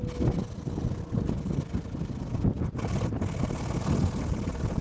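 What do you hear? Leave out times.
Sandpaper rubbed by hand over the rusted van body panel behind the rear wheel, abrasive scratching on paint and metal, with a low rumble underneath.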